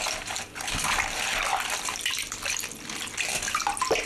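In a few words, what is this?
food preparation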